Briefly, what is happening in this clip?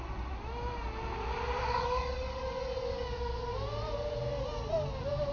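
Racing quadcopter's four KDE 2315 brushless motors spinning 5045 props, a steady whine that wavers in pitch as the throttle is worked in a hover.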